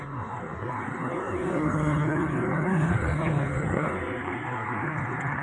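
An engine running with a steady low hum over constant background noise, growing louder about two seconds in and easing off after.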